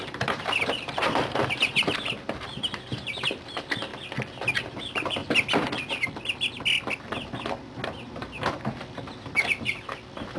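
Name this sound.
chick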